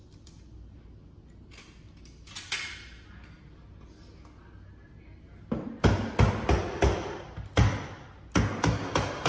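A quick, irregular run of a dozen or so sharp knocks starting about five seconds in, from a tool fastening carpet onto a stair.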